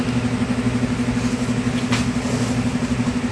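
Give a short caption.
Kitten purring steadily, a low fast-pulsing hum.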